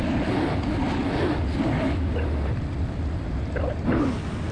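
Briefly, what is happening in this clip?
Volvo 140 excavator's diesel engine running steadily at a constant low rumble.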